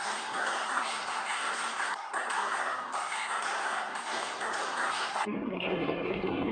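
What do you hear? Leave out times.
Table tennis ball in a rapid multi-ball drill: a quick run of sharp clicks as the ball is struck with backhand 'tear' (反手撕) topspin strokes against no-spin or light-topspin balls and bounces on the table.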